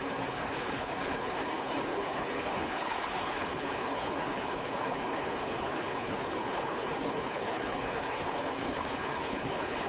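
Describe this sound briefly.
Tobu 5700-series electric train running at steady speed, heard from the driver's cab: a continuous even running noise with a couple of held tones.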